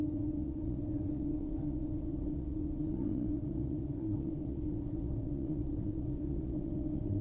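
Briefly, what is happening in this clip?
MTR East Rail Line SP1900 (IKK-train) electric train running, heard from inside the carriage.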